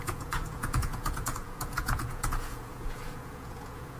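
Typing on a computer keyboard: a quick run of keystrokes that thins out and stops about three seconds in.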